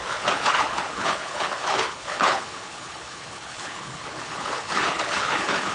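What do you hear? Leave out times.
Kitchen handling sounds: a bag of dry cassava fusilli rustling and the pasta being poured out into the pot, with several sharp knocks and clinks of pans and utensils.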